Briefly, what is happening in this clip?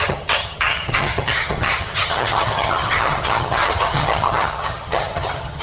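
Footsteps of several people walking off a church chancel: a quick, irregular run of shoe knocks and scuffs, with some rustling, over a low steady hum.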